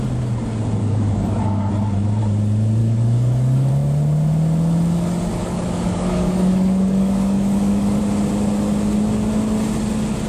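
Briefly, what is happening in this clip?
Mitsubishi Lancer Evolution X's turbocharged 2.0-litre four-cylinder engine heard from inside the cabin while lapping a race track, its note climbing steadily under throttle.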